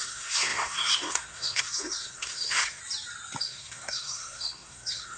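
A bird chirping over and over, short high notes about twice a second, with scattered faint clicks and rustles.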